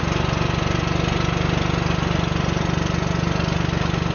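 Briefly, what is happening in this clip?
Small boat engine running steadily as it drives a narrow river boat along, heard from on board.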